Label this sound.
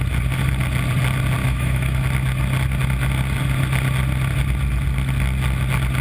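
race car engine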